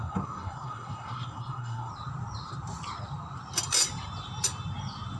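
Small birds chirping faintly over a steady low hum, with a sharp knock about four seconds in and another just after, as a plastic pitcher is set down on a wooden bench.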